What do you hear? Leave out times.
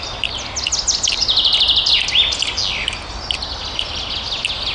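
A chorus of small birds chirping and twittering without pause, with scattered sharp clicks.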